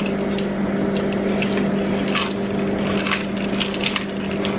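Close-up chewing of crispy fried chicken: wet, squishy mouth sounds with irregular short crunchy crackles. A steady low hum runs underneath.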